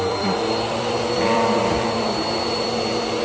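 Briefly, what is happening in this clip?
Bagless upright vacuum cleaner running continuously, its motor hum and high whine steady as it is pushed over the floor.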